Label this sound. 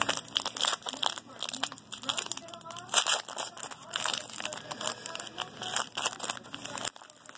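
card pack wrapper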